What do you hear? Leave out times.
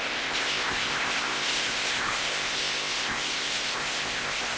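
Loud, steady wind noise buffeting the microphone on a motorcycle riding at high speed. No clear engine note stands out from the rush.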